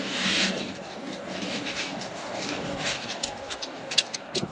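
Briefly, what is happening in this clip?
Irregular light taps and clicks over a steady rustling hiss: handling noise.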